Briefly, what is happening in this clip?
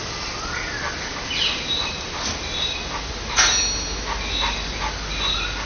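Mini piglet giving short, high, squeaky grunts as it trots about and noses at its food tray.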